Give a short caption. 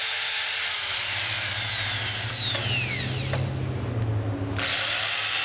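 Hand-held electric drill boring through the steel hoops of an oak wine barrel, running in four long stretches with short pauses between them.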